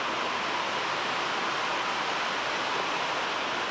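Steady rain, a constant even hiss that does not change.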